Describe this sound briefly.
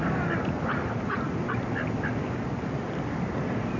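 Domestic ducks quacking.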